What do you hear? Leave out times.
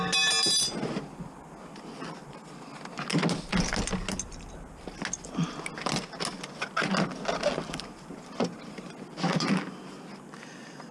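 Plastic and metal parts of a rear-projection TV clattering, knocking and rattling as the cabinet is taken apart by hand and the screen panel is pulled off, in a long run of separate knocks.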